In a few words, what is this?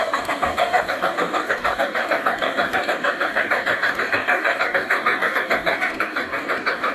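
model train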